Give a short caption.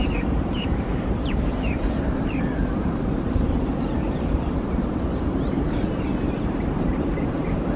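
Steady low rumble of a passenger train running away along the rails.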